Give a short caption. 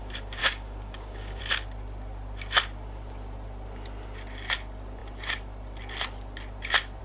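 Plastic changeover mechanism of an IEK AVR-1 Standard Karat 63A automatic transfer switch clicking as it is worked by hand with its yellow handle.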